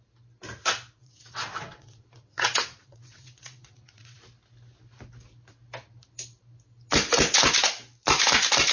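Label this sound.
Nerf blaster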